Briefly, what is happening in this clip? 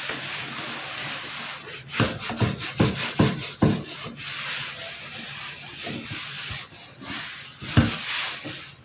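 Steady scraping and rubbing from kitchen work.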